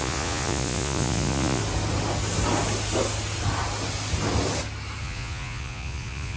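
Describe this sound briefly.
Self-serve car wash pressure-washer wand spraying water onto a Jeep's body, a steady hiss.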